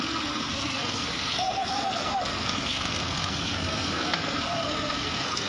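A small engine running steadily under the site noise, with a thin steady whine over it; workers' voices call out briefly in the background, most clearly around one to two seconds in.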